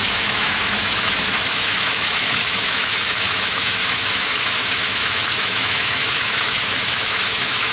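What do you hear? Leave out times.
Pieces of pla som (fermented fish) deep-frying in a wok of hot oil, the oil bubbling and sizzling steadily.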